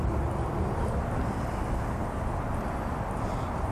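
Steady low background noise inside a car's cabin, with no distinct events.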